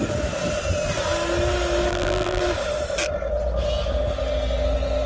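Electric motors and gearing of a Huina 1593 RC excavator whining as it tips its bucket and swings the arm. A steady higher whine runs under lower whines that ramp up, hold and drop off as each movement starts and stops. There is one sharp click about three seconds in.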